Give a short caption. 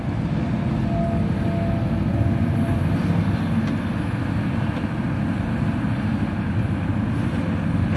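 Hitachi Zaxis 350H excavator's diesel engine running steadily under load as the machine digs soil, with a higher whine that comes and goes over the engine.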